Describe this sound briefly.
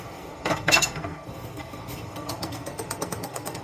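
Beaten egg being whisked with a metal utensil in a small ceramic bowl.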